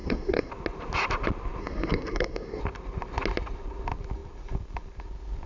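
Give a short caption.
Irregular sharp clicks and knocks from a head-mounted action camera jostled as its wearer slides down a groomed ski run, over a steady low rumble of wind on the microphone.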